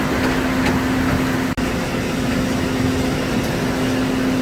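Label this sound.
electric train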